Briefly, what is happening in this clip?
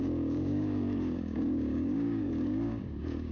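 Motocross dirt bike engine under hard throttle, its pitch repeatedly rising and falling with throttle and gear changes.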